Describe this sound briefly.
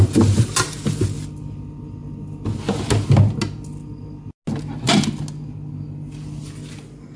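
Scattered knocks, clunks and clatters of groceries and dishes being handled and put away, with plates set down and items pushed onto fridge shelves, over a steady low hum.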